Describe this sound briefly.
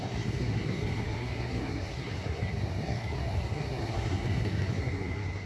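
Newag Impuls 31WE electric multiple unit passing on the line, wheels running on the rails with a faint steady whine over the rumble. The sound swells as it approaches, stays loud while it passes.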